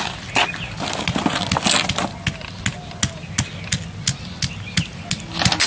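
Stone roller knocking down on a stone grinding slab to crush garlic cloves and ginger before grinding: sharp, evenly spaced knocks about three a second, with a heavier low thump near the end.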